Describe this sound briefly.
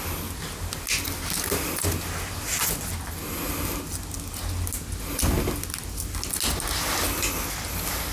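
Small clicks, knocks and rustles of hands handling electrical wiring and plastic connectors while wiring up a heated grip. A few sharp clicks stand out, with a steady low hum underneath.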